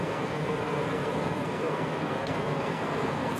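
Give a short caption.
Engine of a police transport vehicle idling with a steady low hum, under indistinct voices and scattered small clicks.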